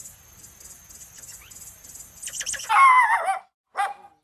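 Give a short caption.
Animal calls.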